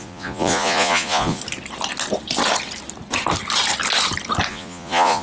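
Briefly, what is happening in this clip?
A large mass of mixed slimes being kneaded, lifted and stretched by hand: irregular wet squelches, clicks and pops.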